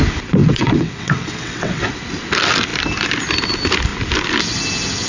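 Fishing tackle being handled while a soft-plastic trailer is taken off a jig: a few light clicks, then a brief crinkling rustle about two and a half seconds in.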